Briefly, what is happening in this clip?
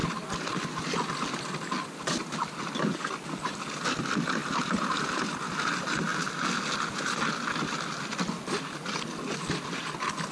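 Thin pond ice being broken up with a long pole: an irregular run of sharp cracks, knocks and clatter of ice.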